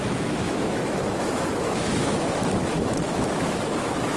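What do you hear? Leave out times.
Steady rush of wind on the microphone of a camera carried by a skier going downhill at over 50 km/h, mixed with the hiss of skis running on packed snow.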